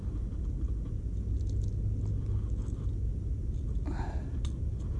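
Wind buffeting the camera's microphone, a steady low rumble, with a few faint clicks from hands and the lure's hooks as a lure is worked out of a bass's mouth.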